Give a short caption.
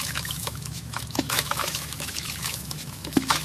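Hands crumbling dry, gritty, extra-crunchy pressed shapes into a tub of water: irregular crunching and crackling as they break apart, with grit and crumbs falling into the water and wet squishing as the mass is worked under water.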